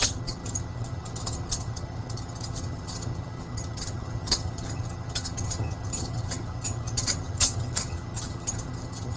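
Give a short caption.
A butterfly knife being flipped and spun in the hand, its handles clacking shut and open in sharp, irregular clicks, some in quick pairs, over a steady low hum.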